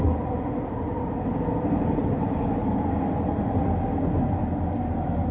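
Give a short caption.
Vancouver SkyTrain car running along its guideway, heard from inside the car: a steady whine from its linear induction motors over the wheel and car rumble.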